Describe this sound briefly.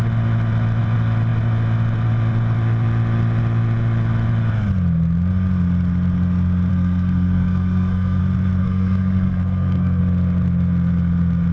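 Ducati Monster's L-twin engine running steadily under way, recorded close up on the motorcycle.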